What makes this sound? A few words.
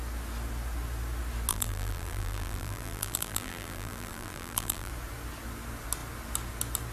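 computer mouse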